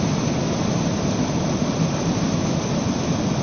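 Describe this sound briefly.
Whitewater pouring over a concrete weir into a churning pool: a steady rushing noise.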